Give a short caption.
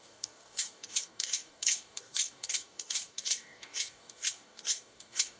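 Scratching and handling of a foam model-plane wing on a wooden bench.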